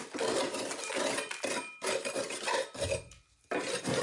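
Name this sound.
scraping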